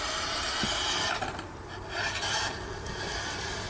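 Scale RC crawler Jeep crawling over gritty dirt: tyres scraping and grinding, with the drivetrain whirring and a short rising whine a little after two seconds. A sharp click about one and a half seconds in is the loudest moment.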